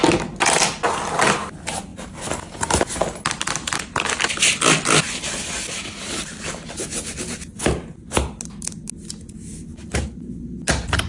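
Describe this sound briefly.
Close-up handling of a padded makeup case and its contents.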